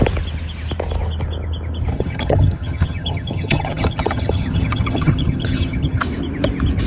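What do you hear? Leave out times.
Scattered plastic clicks and knocks as a Husqvarna 223L string trimmer is handled and readied for a cold start.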